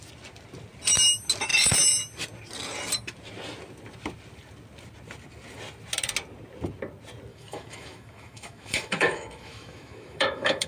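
A steel socket ratchet and extension working a brake caliper's mounting bolts: scattered sharp metal clinks and clanks with a brief ring. The two loudest come about one and one and a half seconds in, and a few lighter ones follow through the rest.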